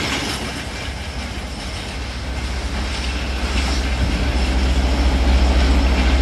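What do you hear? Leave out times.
Freight train hopper wagons rolling past close by, their wheels clattering over the rails with repeated clacks.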